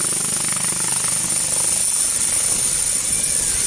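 Helicopter lifting off and climbing away, its rotor and turbine running steadily. About two to three seconds in, the even drone gives way to a deeper, pulsing rotor beat as it climbs.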